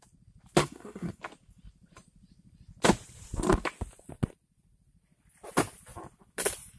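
Sharp chopping strikes of a pole-mounted harvesting blade cutting into the frond bases of an oil palm, about five strikes spread a second or more apart, some followed by a brief rustle.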